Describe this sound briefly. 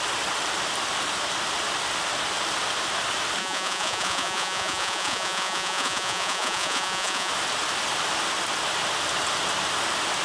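Heavy rain pouring steadily in a downpour, a dense, even hiss with no breaks or thunder claps.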